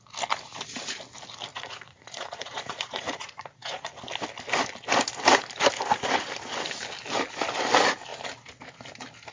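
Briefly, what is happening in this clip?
Dog eating a bowl of rice, chicken and lentils, chewing and biting close to the bowl, with short pauses between mouthfuls.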